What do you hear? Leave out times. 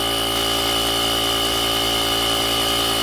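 The JF.EGWO 3400A jump starter's built-in air compressor running steadily while pumping up a tire from about 9 toward 11 PSI: a constant hum with a high whine over it.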